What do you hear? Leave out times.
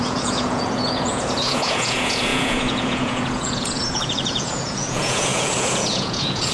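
Outdoor ambience: birds chirping and trilling on and off over a steady faint background hiss.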